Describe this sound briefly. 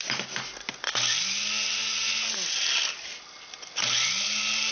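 Electric blade coffee grinder grinding coffee beans.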